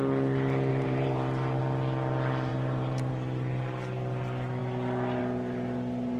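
Propeller airplane flying over, its engine a steady pitched drone.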